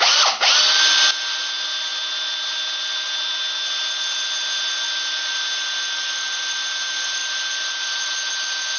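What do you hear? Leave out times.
DeWalt cordless drill in low speed driving a carbide-tipped hole saw and its pilot drill into 316 stainless steel about 2 mm thick.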